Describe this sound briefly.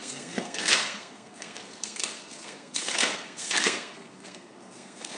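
Paper rustling and handling noise as pages of a spiral-bound notebook are turned, in several short swishes.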